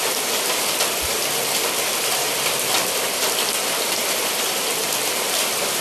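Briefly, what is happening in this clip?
Steady heavy rain falling on clay-tile roofs and leafy trees, with water running off the eaves and a dense patter of drops at an even level.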